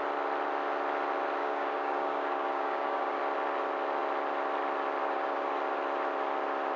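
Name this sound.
paramotor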